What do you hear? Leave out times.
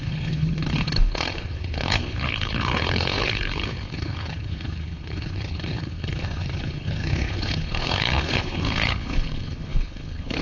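Yamaha enduro motorcycle engine running at uneven throttle, revving up and down through deep mud, with scraping and clattering knocks from the bike.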